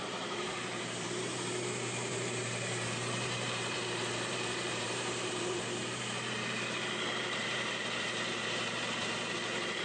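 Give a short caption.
PowrFlite Multiwash counter-rotating brush carpet scrubber running, its electric motor giving a steady hum while the brushes scrub the carpet during low-moisture encapsulation cleaning.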